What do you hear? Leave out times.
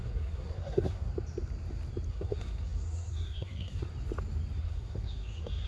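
A macaque chewing and smacking on soft ripe mango flesh.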